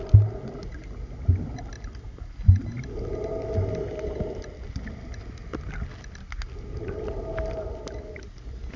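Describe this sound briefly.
Steady low rumble of a glass-bottom tour boat's hull.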